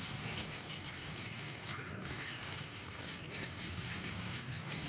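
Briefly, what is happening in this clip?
Steady high-pitched insect drone, pulsing slightly, with a low hum coming and going underneath.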